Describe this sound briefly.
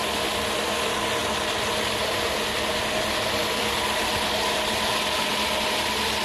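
Homemade water turbine running: a high-pressure water jet hisses and splashes onto the spinning bladed wheel, over a steady mechanical hum from the wheel, belt drive and generator as they turn at speed and generate electricity.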